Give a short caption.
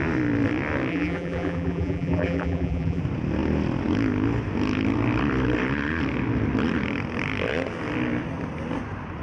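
Several motocross bikes racing around a dirt track, their engines revving up and down without a break as riders throttle through the corners.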